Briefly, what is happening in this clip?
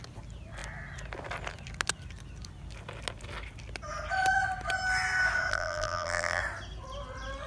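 A cat crunching dry kibble, heard as a scatter of small clicks, while birds call over and over.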